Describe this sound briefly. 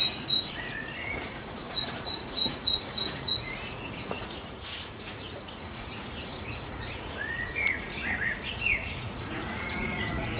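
Songbirds chirping.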